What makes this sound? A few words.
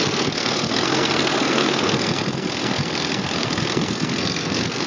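aircraft engine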